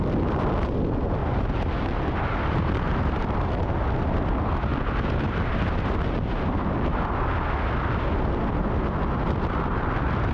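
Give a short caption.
Loud, steady rush of wind buffeting the microphone in skydiving freefall, air streaming past the falling jumpers.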